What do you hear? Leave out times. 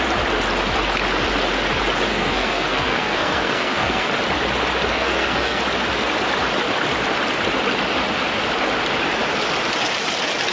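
Mountain stream running over rocks and small cascades: a steady rushing of water.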